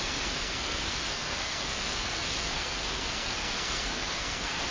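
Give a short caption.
Stroudwater Falls, a low, wide river waterfall, running with a steady, even rush of falling water.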